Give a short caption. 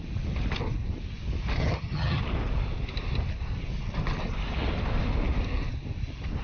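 Wind buffeting a helmet-mounted action camera's microphone as a mountain bike rides fast down a dirt jump line, with tyre rumble and several sharp clattering knocks from the bike.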